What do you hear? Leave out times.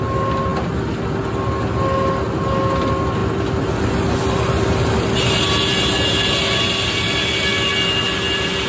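Circular sawmill running with a steady tone.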